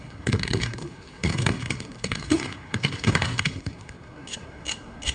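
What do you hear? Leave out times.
Crisp fried chicken popcorn pieces tumbling out of a wire mesh strainer onto a ceramic plate: irregular light clatters and taps.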